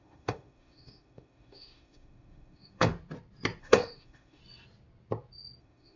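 Plastic clicks and snaps from the clear sliding door and vented plastic lid of a small tarantula sling enclosure being pushed shut and latched: single clicks, then three in quick succession about two and a half seconds in, then one more. Behind them a cricket chirps, short high chirps about twice a second.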